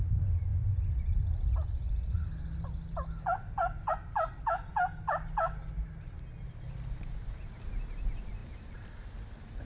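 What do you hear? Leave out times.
A wild turkey calling.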